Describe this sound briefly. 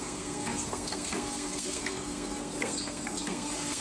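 Aluminium foil container production line running, with the AF-45AT container press and its foil feeder working: irregular metallic clatter over a steady machine hum.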